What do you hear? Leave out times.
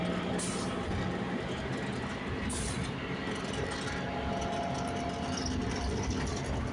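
Steady interior drone of an Irizar i8 4x2 coach on the road, engine and road noise.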